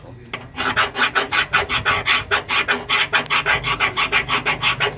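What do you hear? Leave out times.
Sandpaper rubbed by hand in quick, even back-and-forth strokes against the underside of a truck body, in two runs with a short break between them.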